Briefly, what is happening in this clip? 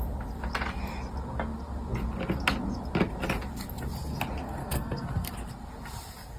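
Cardboard jigsaw puzzle pieces being handled and set down on a table: scattered light clicks and taps over a low steady hum.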